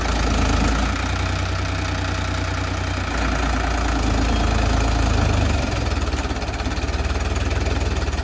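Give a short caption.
Ford tractor's diesel engine running steadily while it works a rear blade, pushing soil into a pit.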